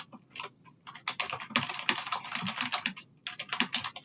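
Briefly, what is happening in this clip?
Typing on a computer keyboard.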